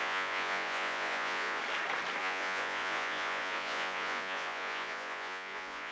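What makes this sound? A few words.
applause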